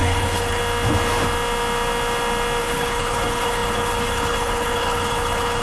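Steady electrical hum with a faint constant whine above it: background room tone, nothing else clearly heard.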